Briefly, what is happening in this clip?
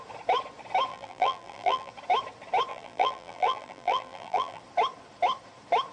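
White-breasted waterhen calling.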